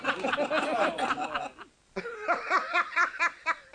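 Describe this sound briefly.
Several men laughing and chuckling together.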